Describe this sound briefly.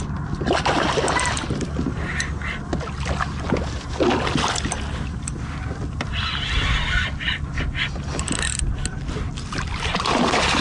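A hooked fish thrashing and splashing at the water's surface beside a kayak during the fight.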